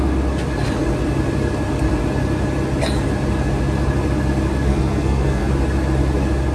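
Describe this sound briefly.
Steady cabin drone inside a Boeing 757-200 in flight, from its Rolls-Royce engines and the airflow, with a deep constant hum and a few faint clicks.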